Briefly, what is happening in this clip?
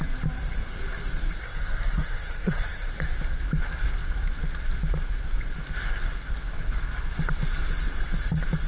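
Water splashing and sloshing from swimming strokes close to the camera.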